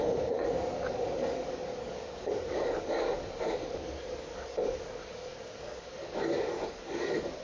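Hand plane being pushed along a wooden board in rasping strokes, with sharp knocks about a half, two and a half and four and a half seconds in.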